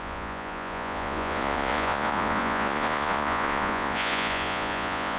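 Road traffic noise swelling and fading, with a sudden burst of hissing noise about three and a half seconds in.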